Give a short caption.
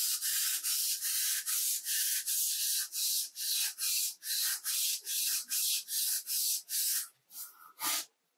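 Sandpaper on a block being rubbed back and forth along a bloodwood-and-ebony wooden knife handle.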